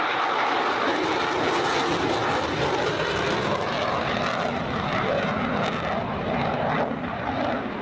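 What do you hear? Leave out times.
Engine noise of an airshow formation flyby: an F/A-18 Hornet flying with two older jets and a propeller warbird.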